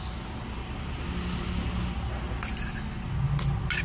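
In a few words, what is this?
spoon and bowl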